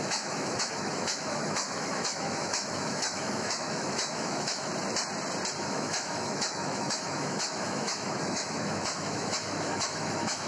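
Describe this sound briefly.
Fully automatic paper bag machine running.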